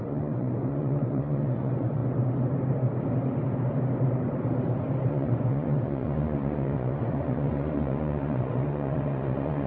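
Underground railway station ambience: a steady low rumble and hum that holds even throughout, with no train passing the platform.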